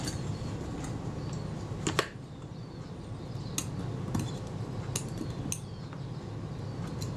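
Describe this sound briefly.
Scattered small metallic clicks and clinks of a small screwdriver and tiny screws being handled against the metal body of a Kodak Retina II camera.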